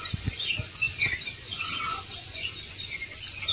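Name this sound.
insect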